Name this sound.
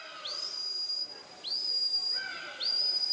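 whistle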